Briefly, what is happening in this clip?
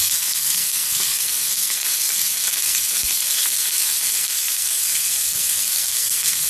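Marinated chicken drumsticks sizzling on a hot ridged grill pan.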